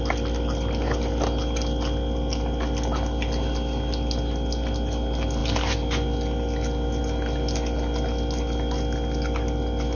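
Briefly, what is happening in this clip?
Dogs licking and chewing peanut butter off spoons: a run of small wet smacks and clicks over a steady background hum.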